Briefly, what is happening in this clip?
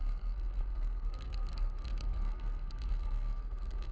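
Heavy wind buffeting on the microphone of a handlebar-mounted camera on a moving bicycle, with road and tyre hiss.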